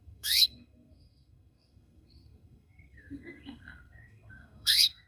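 Domestic canary giving two short, loud, sharply rising chirp calls, one about half a second in and one near the end, with faint soft twitters between them. These are the calls meant to challenge a rival canary into singing.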